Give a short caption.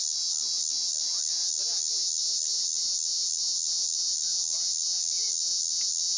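Steady, high-pitched insect chorus with a fast, even pulsing texture.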